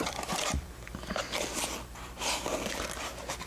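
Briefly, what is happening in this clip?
Paper and packaging rustling and crinkling as items are handled.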